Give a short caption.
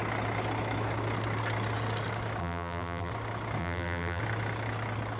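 Semi truck's diesel engine idling steadily.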